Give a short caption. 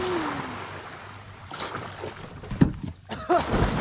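A person jumping into the water.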